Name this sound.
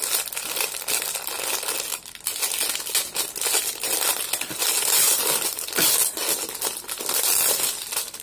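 plastic bag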